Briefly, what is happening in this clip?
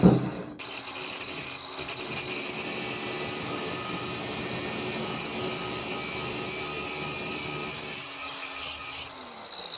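Angle grinder grinding a steel bolt clamped in a bench vise, switched on and run in several bursts, its motor tone falling away as it winds down after each one. A single sharp knock comes in one of the gaps.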